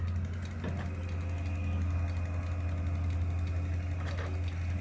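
Diesel engines of a Hitachi excavator and a Massey Ferguson 385 tractor running steadily with a deep drone, while the excavator works its bucket loading soil. A couple of short knocks come about a second in and again near the end.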